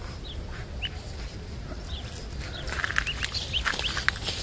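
Muscovy ducklings peeping: scattered short, high peeps that come thicker from about three seconds in.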